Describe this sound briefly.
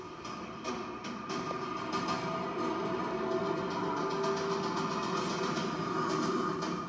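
Strong storm wind blowing steadily, a continuous rushing rumble with a faint sustained hum.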